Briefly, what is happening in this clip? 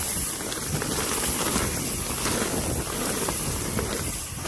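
Mountain bike descending a rooty dirt trail at speed: wind buffeting the helmet- or bar-mounted camera microphone over the rumble of knobby tyres on dirt. Scattered knocks and rattles come from the bike hitting roots and bumps.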